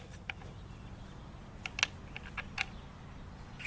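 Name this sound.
air rifle bolt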